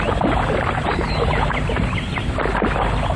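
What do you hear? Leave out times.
Boots splashing and squelching through mud and shallow water as a file of soldiers walks, in irregular uneven steps with a few louder splashes.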